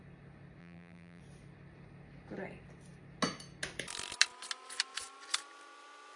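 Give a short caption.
Metal spoon stirring a thick oat-flour and Greek yogurt batter in a ceramic bowl.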